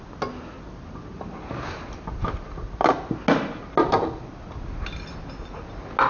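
A few short, sharp clicks and taps of a metal oil tin's screw cap being worked open by hand, spaced irregularly, with the loudest clicks about three seconds in and near the end.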